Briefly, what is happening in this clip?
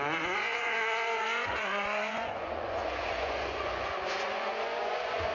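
Rally cars, Mini WRCs among them, driven hard through corners on a tarmac stage: engines rising and falling in pitch through gear changes and lifts.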